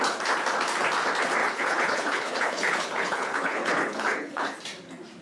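A crowd applauding: dense clapping from many hands, which dies away near the end.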